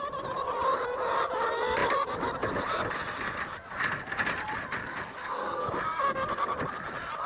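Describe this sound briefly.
A flock of laying hens clucking and chattering steadily, with scattered light clicks and knocks as eggs are set by hand into plastic egg flats.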